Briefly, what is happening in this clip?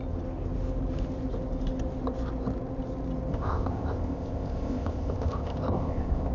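Steady low machine hum, with a few short, light clicks and handling noise as the motor's cable connectors are pulled apart by hand.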